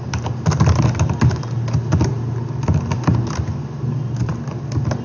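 Computer keyboard being typed on: quick, irregular key clicks over a steady low hum.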